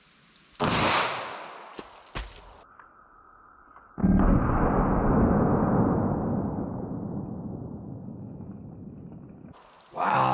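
A single revolver shot from a Ruger LCR in .32 H&R Magnum about half a second in, dying away over about a second. A few seconds later a second, louder sudden bang followed by a long deep rumble that fades out over about five seconds: the shot and the watermelon bursting played back slowed down. A short vocal exclamation near the end.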